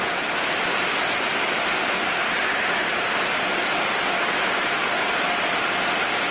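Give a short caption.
Automatic tunnel car wash running: a loud, steady hiss of water spray and wash machinery, with a faint constant whine underneath.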